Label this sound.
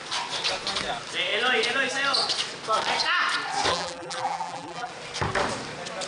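basketball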